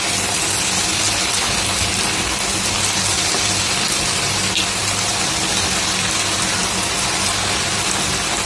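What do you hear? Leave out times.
Cabbage Manchurian balls deep-frying in hot oil in a wok: a steady sizzle, with a few sharp clicks.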